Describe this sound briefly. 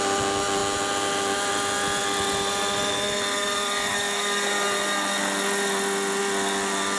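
Radio-controlled MD500 scale helicopter running with its small glow-fuel engine and rotor, a steady high whine.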